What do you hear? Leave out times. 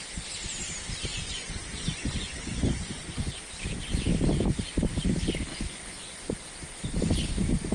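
Many small birds chirping in the woodland.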